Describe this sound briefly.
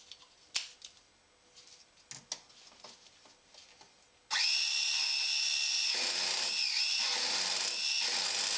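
Traxxas TRX 3.3 two-stroke nitro glow engine, run off the model.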